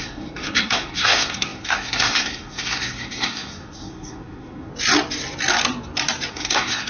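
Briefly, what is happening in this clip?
Scissors snipping through folded paper, cutting a row of strips: quick runs of short snips with brief pauses between them.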